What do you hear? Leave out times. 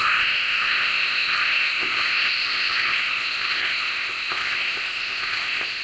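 Okinawa narrow-mouthed frog calling.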